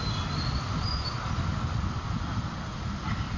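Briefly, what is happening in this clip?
Steady low rumble of a vehicle moving through city traffic, engine and road and wind noise together.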